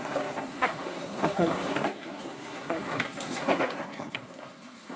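Excavator bucket digging into broken rock and soil, with stones knocking and grinding against the steel bucket several times over a steady engine hum.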